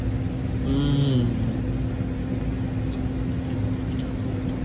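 Steady low hum with a constant tone throughout, under a man chewing a bite of pizza; he gives a short hummed 'mm' about a second in, and a few faint clicks come later.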